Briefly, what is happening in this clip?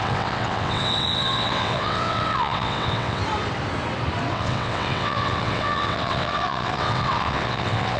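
The sound of a busy volleyball hall: many voices calling and shouting across the courts, with balls being struck and shoes giving short high squeaks on the court floor, all echoing in the large hall.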